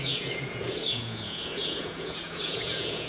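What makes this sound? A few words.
birds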